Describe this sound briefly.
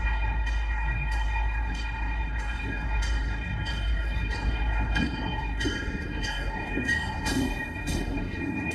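A train: a steady deep rumble under several steady high ringing tones.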